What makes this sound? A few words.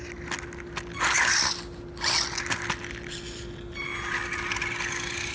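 RC car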